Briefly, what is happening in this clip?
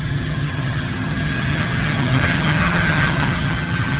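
A motor vehicle passing by.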